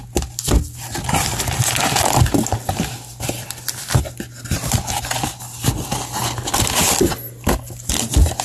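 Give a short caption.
A 1987 Fleer baseball wax box being opened and its wax-paper packs lifted out and stacked: cardboard and wax paper rustle and crinkle, with tearing sounds and several sharp knocks of packs and cardboard.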